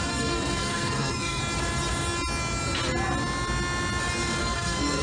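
Oscillating multi-tool buzzing steadily, faint, as its plunge blade carves a shallow channel into a thin walnut-veneered plywood frame.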